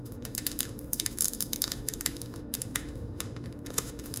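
Foil Pokémon booster pack wrapper being torn open and crinkled by hand, a run of sharp crackles that is densest about a second in. The wrapper tears open normally along its crimped seal.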